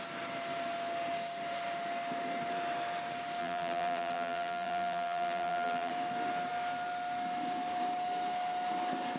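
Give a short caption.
Bissell Featherweight Pro 2-in-1 vacuum, used as a hand vacuum, running steadily with a high motor whine while sucking up rolled oats and rice from a tile floor. The motor's tone is pitched a bit high, which the owner puts down to flour clogging the filter.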